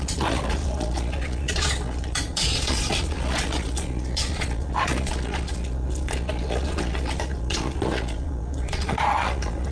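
Metal utensils clinking and scraping against a cooking pot and dishes, a scatter of short clinks with the loudest about 9 seconds in, over a steady low hum.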